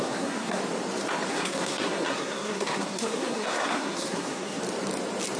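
Handling noise from a plastic unboxing tray and neckband earphones being lifted out of it: scattered light clicks and taps, with a louder cluster about three and a half seconds in, over a steady hiss.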